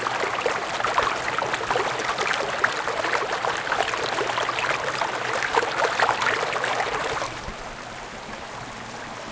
Field recording of a river in Norway. Taken with a zoom h4 recorder.